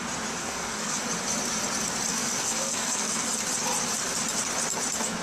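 Coil whisk stirring a thickening dashi sauce in a small copper saucepan: rapid metallic ticking and scraping of the wire against the pan, starting about half a second in, getting busier and louder, and stopping near the end. A steady background hum runs underneath.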